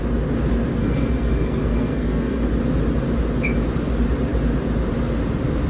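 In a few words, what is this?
bus engine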